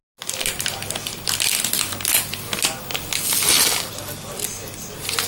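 Thin plastic bags crinkling and rustling as hands handle them, after a sharp knock about half a second in; the crinkling is busiest between about one and a half and three and a half seconds in, then fades.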